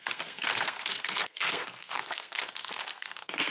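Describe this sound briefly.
Hands setting plastic toiletry bottles and packaged items into clear plastic storage bins: many irregular clicks and knocks of plastic on plastic, with stretches of crinkling packaging.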